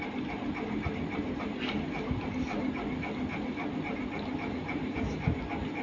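A steady droning hum with a faint, fast, even pulse, like a running household fan or cooler motor, with a few soft clicks of food being torn and handled by hand.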